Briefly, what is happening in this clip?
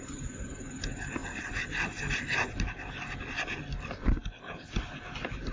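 A stylus tapping and scratching on a tablet screen during handwriting: irregular light taps.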